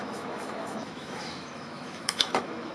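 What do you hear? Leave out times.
Light clicks and taps of a screwdriver working screws in the plastic housing of a Sony SRS-XB2 speaker.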